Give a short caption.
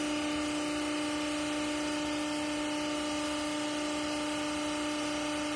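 Vertical hydraulic baler's power unit, its electric motor and hydraulic pump, running with a steady hum while the ram presses a bale of used clothes.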